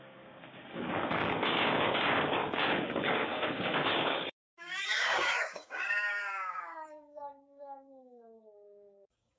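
A loud clattering noise for about three seconds, then a cut to two domestic cats in a standoff: a sharp yowl, then a long drawn-out caterwaul that falls slowly in pitch.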